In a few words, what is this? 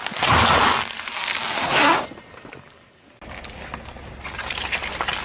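car tyre crushing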